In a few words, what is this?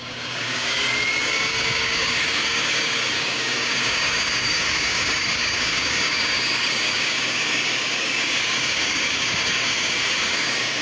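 hot-air blower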